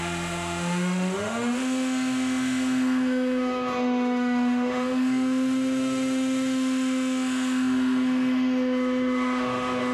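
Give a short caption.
Stock 2016 Polaris Axys 800 two-stroke twin snowmobile engine, with stock exhaust pipe and silencer, on a dyno pull.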